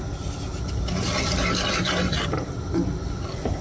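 A scraping noise in a cast-iron skillet of rice and broth, rising about a second in and fading before three seconds, as salt goes in and the mixture is worked.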